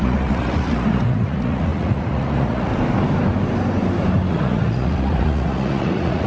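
Busy city street traffic: car and bus engines running with a steady low hum.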